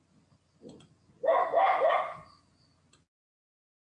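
A dog barking twice in quick succession about one and a half seconds in, heard through an online call's audio, with a faint short sound just before.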